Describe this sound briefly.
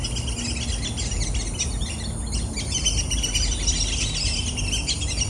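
A flock of black-bellied whistling ducks calling: a dense, unbroken chatter of high whistles.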